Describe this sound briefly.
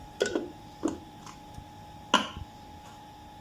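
Countertop blender motor starting suddenly after a few light clicks and knocks.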